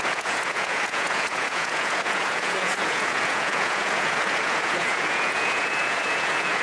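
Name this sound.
applause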